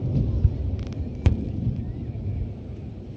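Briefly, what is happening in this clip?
Fireworks exploding.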